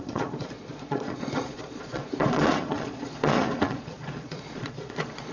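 Hard plastic knocking and scraping as the white plastic side-element rods of an ANTOP AT-400BV flat-panel TV antenna are pushed and fitted into the sides of its plastic housing. There are two sharper clicks, about two and three seconds in.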